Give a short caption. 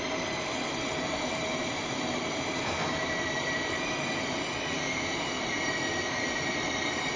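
Gylet hydraulic elevator travelling down, its drive giving a steady whine of several high tones that drift slowly in pitch.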